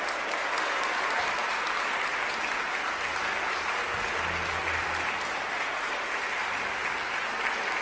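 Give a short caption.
Audience applauding, steady and sustained.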